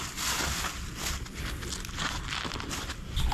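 Small irregular crackles and rustling from hands handling fried fish pieces, bread and a paper napkin, with a brief low thump near the end.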